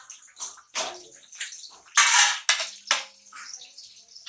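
Freshly added sliced onions sizzling and crackling in hot oil in a large aluminium pot, in irregular bursts with the loudest a little after two seconds, while a metal spoon stirs them.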